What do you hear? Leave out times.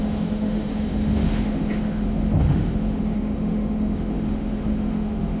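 Class 150 diesel multiple unit's underfloor diesel engine idling steadily, heard from inside the carriage while the train stands at a platform.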